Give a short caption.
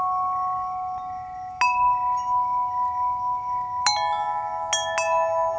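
Chimes struck a few at a time, each note ringing on long and slowly fading.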